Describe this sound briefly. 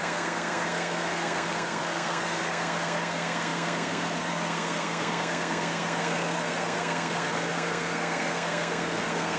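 Light aircraft's piston engine and propeller running steadily in cruise, heard inside the cockpit as an even drone mixed with airflow noise.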